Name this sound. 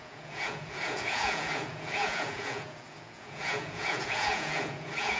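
engine starter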